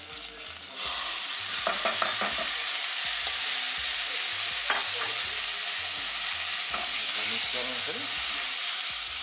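Soaked red lentils hitting hot ghee in a steel saucepan: a loud sizzle starts suddenly about half a second in and keeps going steadily as the water in the wet lentils fries off. The lentils are stirred with a spatula, which gives a few clicks against the pan.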